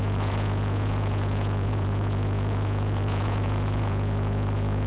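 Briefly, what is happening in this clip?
Single-engine propeller plane's piston engine and propeller running loud in the cabin as it rolls along a grass strip after landing.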